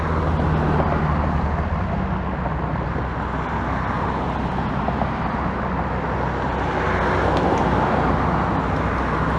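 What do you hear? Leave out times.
Cessna 182T Skylane's six-cylinder piston engine and propeller running at low taxi power.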